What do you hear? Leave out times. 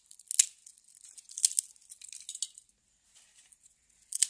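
Crisp fried papdi wafers snapped and crumbled by hand.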